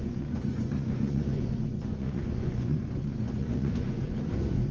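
Ford Ranger pickup's engine running at low, steady revs as the truck crawls over a dirt off-road track, with a few faint knocks.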